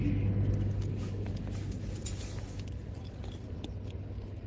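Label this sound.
vehicle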